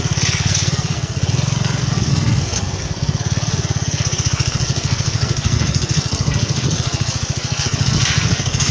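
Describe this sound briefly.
Motorcycle engine running steadily while riding two-up, with wind rushing over the microphone.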